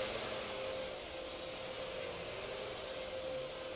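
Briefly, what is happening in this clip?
Bagless upright vacuum cleaner running on carpet, its motor giving a steady whine while the rush of suction swells and fades with each push and pull of the head.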